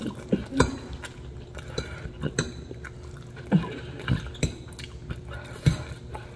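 Mouth sounds of chewing noodles, with a metal fork clinking and scraping against the plate in irregular short clicks.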